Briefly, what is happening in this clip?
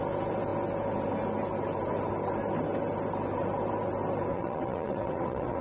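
JCB 3DX backhoe loader's diesel engine running steadily while the backhoe arm works, a constant drone with no change in pitch.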